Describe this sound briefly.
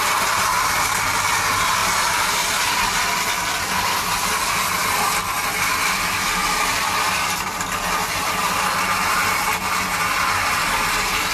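Hungarian-made tin toy car pushing small tin wagons along a tin track board: its mechanism keeps up a steady whirring, with the wheels rattling on the sheet metal.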